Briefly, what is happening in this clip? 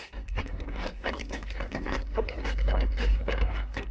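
Close-miked biting, crunching and chewing of a crispy Bburinkle seasoned fried chicken drumstick, with a dense run of crisp crackles throughout.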